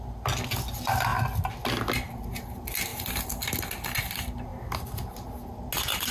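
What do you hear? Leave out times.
Toy plastic fruit pieces held together with Velcro being pulled apart and cut with a plastic toy knife: short Velcro rips mixed with plastic clicks and taps on a plastic cutting board, coming in scattered bursts.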